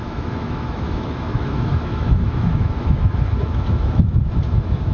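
Wind buffeting the microphone: a gusty low rumble that builds over the first couple of seconds and then stays strong and uneven.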